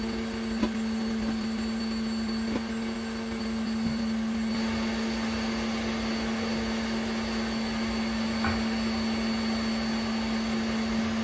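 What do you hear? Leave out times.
Electric stand mixer running, whisking egg whites.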